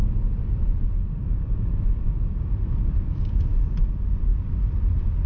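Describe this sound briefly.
Steady low rumble of engine and tyre noise heard from inside the cabin of a moving car.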